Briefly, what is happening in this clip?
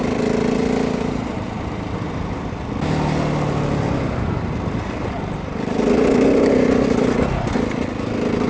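Husqvarna 701 Enduro's single-cylinder four-stroke engine, fitted with a Barrett aftermarket muffler, pulling the bike along a dirt trail.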